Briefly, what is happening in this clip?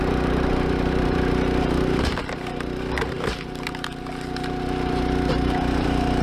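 Engine of a RuggedMade 322 gas-powered hydraulic log splitter running steadily while the wedge drives through a round of firewood, the wood cracking and splintering as it splits.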